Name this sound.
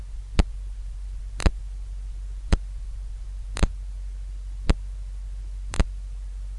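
clicks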